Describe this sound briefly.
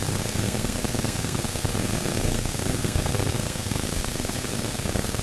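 Steady, even static hiss with a faint hum underneath, unchanging throughout.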